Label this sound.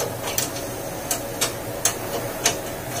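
nut and bolt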